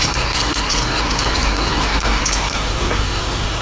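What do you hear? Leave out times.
A loud hiss of water hitting a hot non-stick pan of frying gyoza dumplings.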